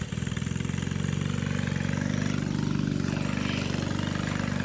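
A kid-sized go-kart's small engine running steadily, with a fast, even pulse.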